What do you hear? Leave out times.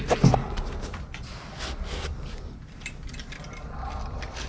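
Clothes hangers clicking and scraping along a metal clothing rail as garments are pushed aside by hand.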